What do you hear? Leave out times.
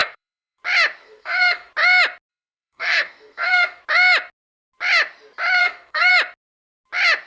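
Crow cawing in groups of four, each caw louder than the one before and the fourth the loudest.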